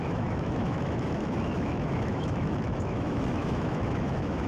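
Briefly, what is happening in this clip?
Steady wind rush on the microphone of a moving motorcycle, mixed with the bike's running and road noise.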